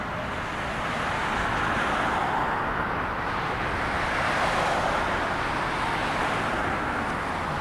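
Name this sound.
road traffic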